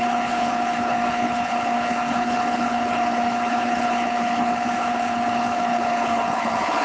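Steady machine hum: several held tones over a hiss, sagging slightly in pitch just before it stops near the end.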